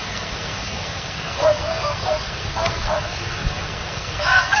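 Domestic fowl calling: short clucking calls about one and a half and two and a half seconds in, then a rooster's longer crow in the second half. A low steady rumble runs underneath.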